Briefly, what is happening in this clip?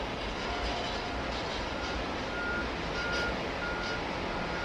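Norfolk Southern freight train's cars rolling past with a steady rumble and frequent wheel clicks.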